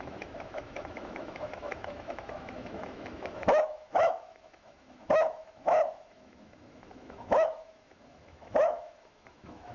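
Puppy giving six short, high barks, starting a little under four seconds in and spaced about half a second to a second and a half apart, over a steady background hiss.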